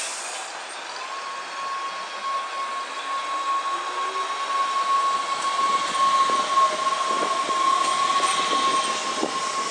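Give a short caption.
NS Sprinter Lighttrain electric multiple unit pulling away.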